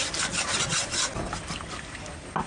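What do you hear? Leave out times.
Cleaver chopping through raw meat on a thick round wooden chopping block.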